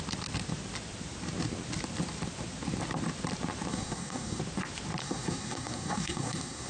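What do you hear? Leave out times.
Dwarf hamster gnawing a shelled peanut held in its paws: close, rapid, irregular small clicks of its teeth on the nut, coming in clusters.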